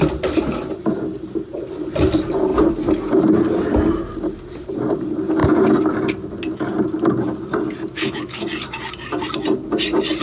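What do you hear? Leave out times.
Irregular scraping and rubbing from a metal furnace gas valve being handled, with scattered sharp clicks in the later part.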